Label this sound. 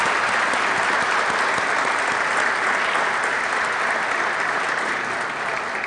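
audience applause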